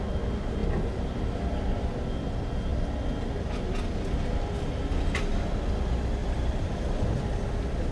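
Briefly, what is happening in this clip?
Outdoor ambience of a city square.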